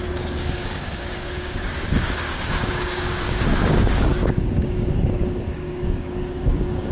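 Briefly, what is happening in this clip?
Doppelmayr detachable quad chairlift running: a steady mechanical hum with a few clunks as chairs pass through the terminal, under heavy wind noise on the microphone.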